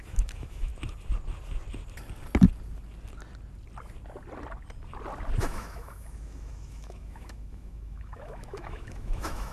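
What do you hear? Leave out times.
Handling noise from a chest-mounted action camera: fabric rustling and rubbing over the microphone.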